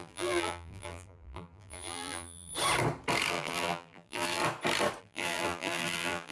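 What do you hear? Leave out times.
Cordless drill/driver driving screws into a teak table's wooden frame in a series of short spurts, some with a high motor whine.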